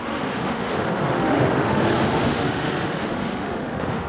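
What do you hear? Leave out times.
Four-engine Airbus A340 on landing approach passing low overhead.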